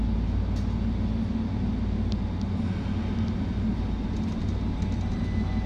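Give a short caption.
Keihan 800 series subway train standing at an underground platform: a steady low hum from the train with a thin steady whine.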